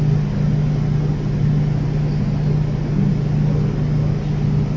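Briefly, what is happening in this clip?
Steady low mechanical hum of a large, silent gymnasium's room tone, with a few faint knocks and shuffles.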